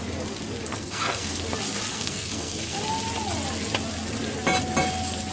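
Okonomiyaki sizzling steadily on a teppan griddle, with metal spatulas clacking and scraping against the hot plate a few times; the two loudest clacks come near the end.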